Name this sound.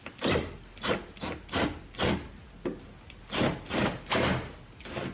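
cordless drill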